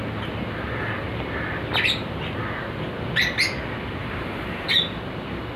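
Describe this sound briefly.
Lovebirds calling with short, shrill chirps at irregular intervals, now and then in quick runs of several calls.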